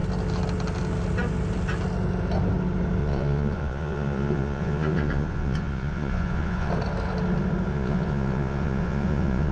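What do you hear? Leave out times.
Komatsu crawler dozer's diesel engine running steadily as the machine crawls slowly up onto a lowboy trailer deck, with occasional clanks from its steel tracks.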